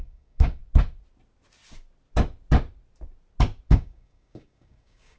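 A hand striking a foam-board acoustic diffuser panel to seat it onto Rotafast anchors on the wall: sharp knocks, mostly in quick pairs, about eight in all, then a few faint taps after about three and a half seconds in.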